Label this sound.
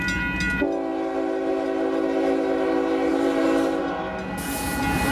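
train horn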